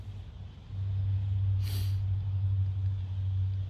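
A low, steady engine-like hum that grows louder about a second in, with one short hiss about two seconds in.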